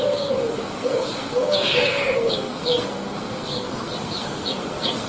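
Young common starlings (Sturnus vulgaris) giving short, high chirps, a dozen or so scattered through, with a longer raspy call about two seconds in. A low, wavering cooing repeats underneath during the first three seconds.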